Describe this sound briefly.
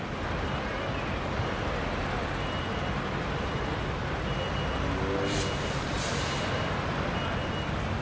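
Steady road traffic noise from vehicles passing on a motorway.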